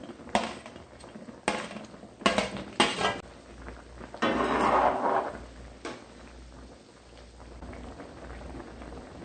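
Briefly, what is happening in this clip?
Stainless ladle clanking and scraping against a cast-iron pot-lid griddle (sotttukkeong) as it stirs chicken pieces in boiling, sizzling broth, with repeated sharp knocks.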